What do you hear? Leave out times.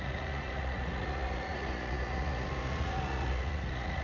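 KTM 790 Adventure R's parallel-twin engine running steadily as the motorcycle rides along a gravel track, with tyre and wind noise.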